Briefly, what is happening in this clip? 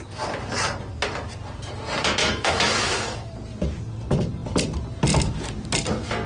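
Sheet-metal coin-op control box being handled: a series of sharp clicks and knocks as its hinged front door is opened.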